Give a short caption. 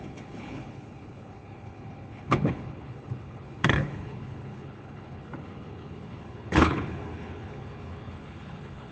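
Several sharp thumps and knocks as a Mercedes E320 sedan's trunk and doors are handled.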